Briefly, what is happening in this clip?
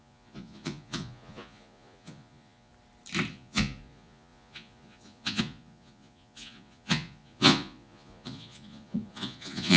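Duct tape being peeled off a wooden shotgun stock in pieces: a series of short rips and crinkles, with a few sharp clicks of handling in between.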